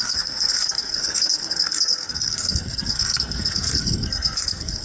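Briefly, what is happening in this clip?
Steady, high insect trilling.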